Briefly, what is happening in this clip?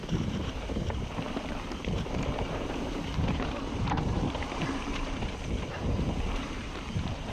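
Trek Fuel EX 9.8 29 mountain bike riding down a wet, rooty and rocky trail. Wind rumbles steadily on the action camera's microphone, with tyre noise and scattered clicks and knocks from the bike over the roots and rocks.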